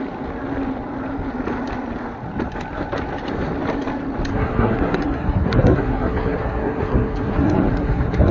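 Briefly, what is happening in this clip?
Mountain bike riding fast down dirt singletrack: tyres rolling over dirt and loose rock, with the bike rattling and clicking over the bumps and wind rushing across the microphone.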